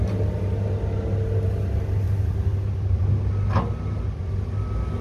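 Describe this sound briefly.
Diesel engines of a skid-steer loader and a backhoe loader running steadily while they clear snow, the sound shifting in level at a few abrupt cuts.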